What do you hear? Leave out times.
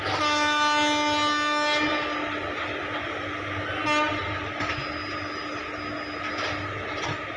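Loaded goods train of BOXN HL open wagons hauled by two electric locomotives rolling past, with a steady rumble, wheels clicking over rail joints and squealing in places.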